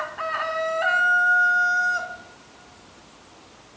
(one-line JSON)
{"title": "rural atmosphere, a. m. - Propach, rooster", "latitude": "50.85", "longitude": "7.52", "altitude": "263", "timezone": "GMT+1"}